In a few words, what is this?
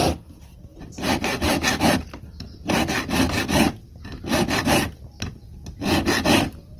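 file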